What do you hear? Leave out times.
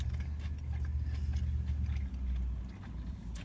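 A person chewing a mouthful of fast-food chicken sandwich, with scattered small crunches.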